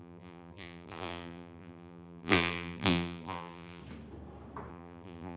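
Hands working a PVC vinyl flooring strip against the floor: light rubbing and scraping, with two loud sharp knocks about half a second apart near the middle, then a few softer taps.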